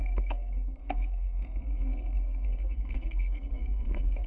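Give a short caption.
Wind rushing over the microphone of a camera riding on a moving bicycle, with steady tyre and road noise and a few sharp knocks from bumps.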